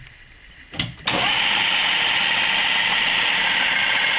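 Centre lathe switched on about a second in, after a couple of light clicks: the motor and headstock start up at once and run steadily and loudly.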